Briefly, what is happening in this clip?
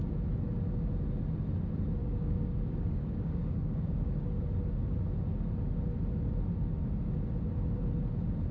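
Airbus A319 cabin noise heard at a window seat over the wing during the descent on approach: a steady rush of air and engine sound, low and heavy, with a constant hum running through it.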